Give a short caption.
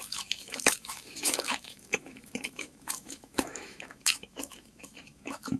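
Close-miked biting and chewing of crispy-coated KFC fried chicken: irregular crunches and mouth clicks.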